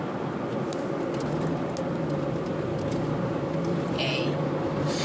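Steady engine and road noise of a moving car heard from inside the cabin, with a couple of faint clicks.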